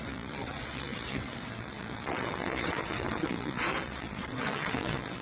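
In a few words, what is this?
plastic bag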